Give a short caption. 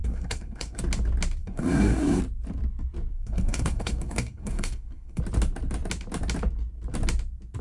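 LEGO Ideas Typewriter (set 21327) being typed on: its plastic brick keys and key mechanism clacking in quick runs of clicks with short pauses between.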